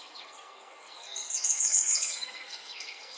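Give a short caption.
Small songbirds chirping and trilling in repeated bouts of rapid, high notes, over a faint steady hiss.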